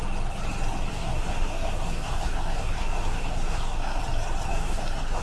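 A vehicle engine idling: a steady low rumble with no change in pitch or level.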